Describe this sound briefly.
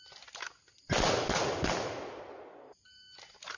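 Semi-automatic pistols fired by three shooters drawing and firing double taps together.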